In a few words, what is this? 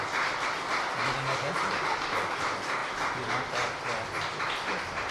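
applause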